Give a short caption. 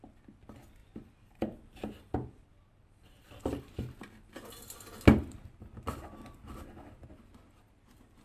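Scattered clinks and knocks of the metal parts of an old Demon Type 235 kerosene stove being handled and set down on a hard tabletop during disassembly.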